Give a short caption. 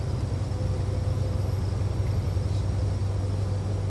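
A car driving along a road, heard from inside: a steady low rumble of engine and tyre noise.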